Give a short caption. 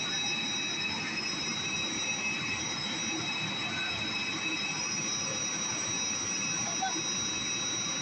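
Airbus A320 auxiliary power unit running steadily: a high-pitched turbine whine of several steady tones over a broad rushing rumble.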